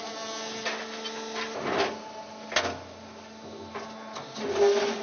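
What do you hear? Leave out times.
Ron Arad's 'Sticks and Stones' chair-crushing machine running: a steady motor hum under irregular loud cracks and bangs as a chair is crushed and pushed out into its mesh chute. Crowd voices are faintly heard behind.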